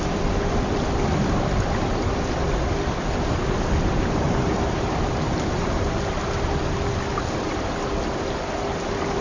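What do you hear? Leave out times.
Steady rain falling, an even hiss of drops.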